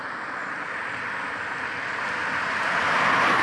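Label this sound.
vehicle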